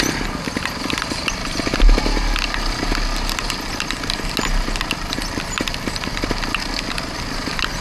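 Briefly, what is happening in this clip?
Trials motorcycle engine puttering at low revs while riding slowly over a wet, rocky trail, with irregular sharp ticks of raindrops hitting the camera housing.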